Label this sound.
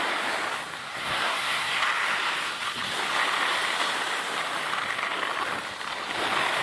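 skis on snow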